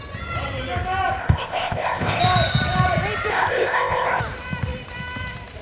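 A basketball being dribbled on a hardwood court, under many overlapping, unclear shouts from players and spectators.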